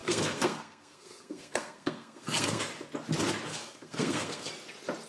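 Triumph Tiger T100 500 cc parallel twin being kicked over on the kickstart several times, on choke, for its first start after a top-end rebuild; each kick is a short burst of the engine turning over, and it does not fire because the ignition is not switched on.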